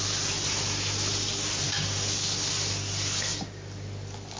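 A cloth wiping back and forth across a plastic oilcloth table covering: a soft, rough swishing in repeated strokes that stops about three and a half seconds in.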